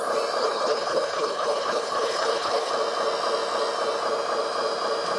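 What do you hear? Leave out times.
Electric hydraulic pump of a LESU radio-controlled hooklift truck with loader crane, running steadily with a whine while it works the crane grab and the hook arm.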